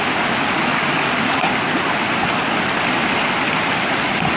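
Hands tearing apart a red bell pepper and pulling out its core over a plastic colander, with a sharp snap about one and a half seconds in and a smaller one near the end, over a steady rushing background noise.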